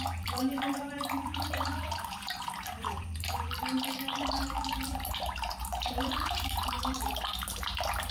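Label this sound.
running water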